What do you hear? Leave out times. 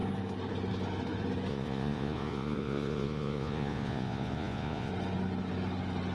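Caterpillar D6R XL crawler bulldozer's diesel engine running steadily as the machine creeps forward, a constant low drone with a fainter higher whine that slowly wavers up and down.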